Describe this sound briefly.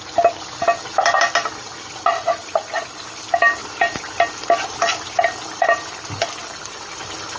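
Cookware tapping as half-boiled dal is knocked out of a small pan into a wok.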